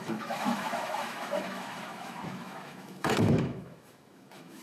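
A rushing, rustling noise for about three seconds, then one loud thump, the loudest sound here, dying away quickly.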